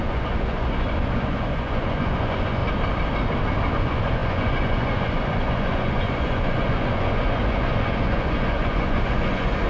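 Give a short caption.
Norfolk Southern freight train passing at speed, about 55 mph: a steady rumble of its wheels and cars on the rails.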